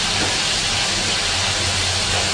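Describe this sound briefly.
Marinated lamb pieces sizzling steadily in a nonstick frying pan over a gas flame, with a low steady hum underneath.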